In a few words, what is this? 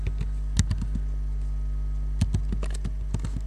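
keyboard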